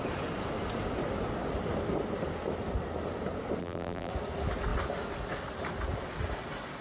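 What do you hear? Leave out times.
Garbage truck engine running.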